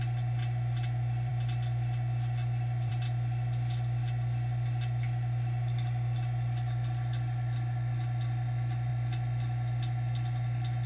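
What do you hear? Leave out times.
Vacuum investing machine's pump running with a steady low hum, holding vacuum on the bell jar over the freshly poured investment flasks after the investment has risen and dropped.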